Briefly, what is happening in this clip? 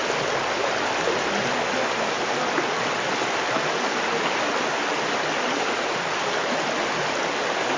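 A stream rushing steadily, with a few faint clicks now and then.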